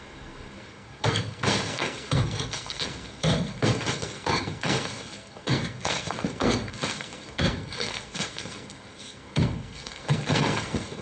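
Pick striking rock and hard earth over and over, a sharp blow every half second to a second with smaller knocks between, pausing briefly about two-thirds of the way through.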